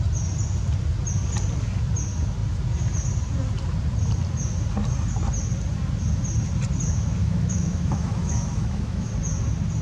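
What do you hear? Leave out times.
Outdoor forest ambience.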